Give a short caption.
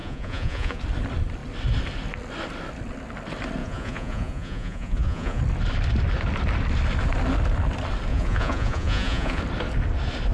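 Wind buffeting the microphone of a moving mountain bike on a dirt trail, with tyre noise and scattered clicks and rattles from the bike.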